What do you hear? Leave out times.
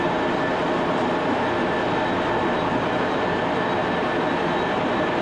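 An 83-year-old Baby Axelson engine lathe running steadily under power while turning an aluminum bar: a constant mechanical drone from its geared headstock and feed, with several faint steady whining tones through it.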